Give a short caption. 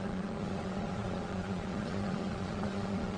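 Steady motor whir of a small battery-powered desk fan, one unchanging hum.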